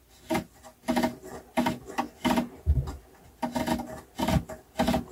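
Sprung metal top plate of a Thorens TD125 Mk II turntable pressed down and released by hand, bouncing on its suspension springs: about a dozen uneven clunks, each with a short metallic ring, some with a low thud. The plinth is being tested for whether it floats freely on its newly loosened springs.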